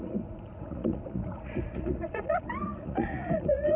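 Rowboat oars working in their oarlocks, with a sharp knock about a second in. In the second half a woman laughs and calls out over the rowing.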